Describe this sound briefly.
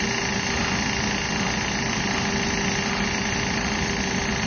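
Airbrush spraying grey surfacer onto a plastic model part: a steady hiss of air, with the steady hum of the air compressor underneath.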